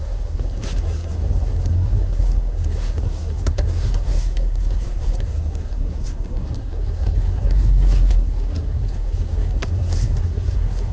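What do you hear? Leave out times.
Steady low rumble of a car driving slowly up a snow-covered road, heard from inside the cabin, with scattered light clicks and knocks.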